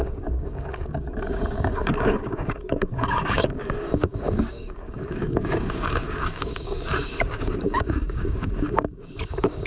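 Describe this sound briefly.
Muffled rushing water and bubbling with scattered sharp clicks and knocks, as picked up by a diver's camera in its underwater housing.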